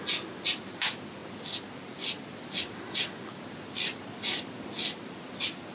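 Merkur Slant safety razor with a carbon steel blade scraping through stubble in short strokes, about two a second.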